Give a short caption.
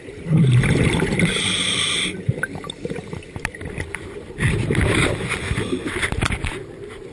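Scuba diver breathing through a regulator underwater.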